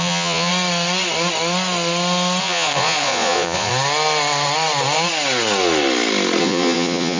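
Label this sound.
chainsaw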